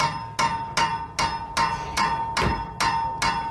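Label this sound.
hammer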